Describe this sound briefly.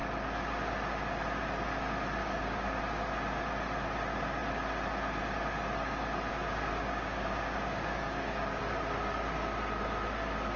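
Truck-mounted core drilling rig running steadily, with several steady high tones over the low hum of its engine.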